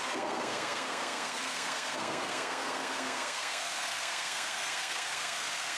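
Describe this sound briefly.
Water running hard from a tap, a loud steady hiss.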